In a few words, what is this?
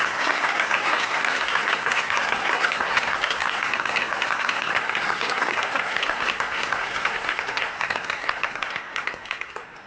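audience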